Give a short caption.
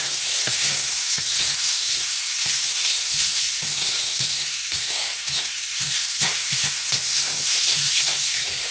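Chicken fried rice sizzling in a hot wok as a wooden spatula stirs and tosses it. A steady sizzle runs throughout.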